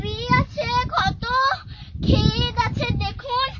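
A young child singing in a high voice, in short held phrases with a brief pause about one and a half seconds in, over a low rumble of wind on the microphone.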